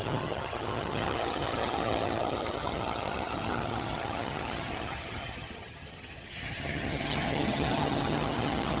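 Waves washing along a bay shore, swelling louder about six and a half seconds in, with wind rumbling on the microphone.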